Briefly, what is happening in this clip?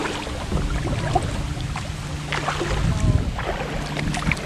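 Kayak paddle strokes dipping and splashing in calm river water.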